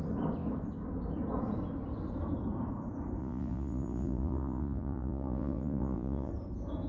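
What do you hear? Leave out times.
Outdoor ambience: small birds chirping now and then over a steady low rumble.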